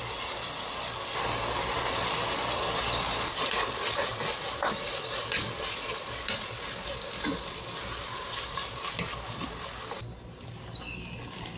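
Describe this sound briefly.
Minced meat frying in hot oil in a stone-coated nonstick pot.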